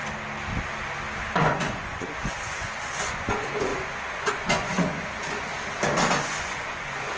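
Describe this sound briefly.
Square metal oil tins knocking and clanking as they are moved and set under a cap-sealing machine: about six sharp knocks over a steady low machine hum.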